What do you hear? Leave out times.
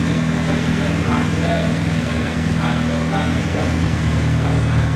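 Turbocharged Honda K24 inline-four engine in a Nissan Silvia S15 running loudly at a steady speed on a chassis dyno.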